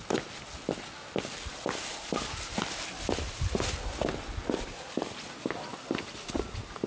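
Footsteps of a woman in heeled shoes walking at a steady pace on hard-packed dirt ground, about two steps a second.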